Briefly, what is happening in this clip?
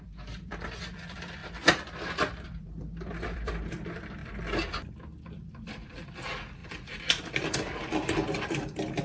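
Quail eggs clattering and rolling against the inside of a stainless steel pot as they are dropped in by hand and tipped from a plastic egg tray. They come in four rattling bursts of small clicks.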